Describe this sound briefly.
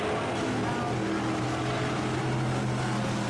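Street stock race car engines running hard as a pack of cars laps a dirt oval. The engine notes rise and fall as the cars go through the turns and pass by.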